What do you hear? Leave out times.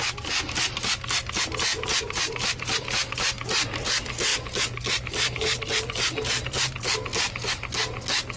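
Trigger spray bottle of wheel cleaner pumped rapidly onto a car wheel.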